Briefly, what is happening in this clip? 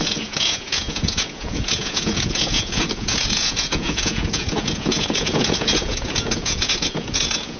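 Wheelchair pony carriage rattling and jolting as the pony pulls it along a rough, leaf-strewn woodland track, with a dense, irregular run of clicks and knocks over a low rumble.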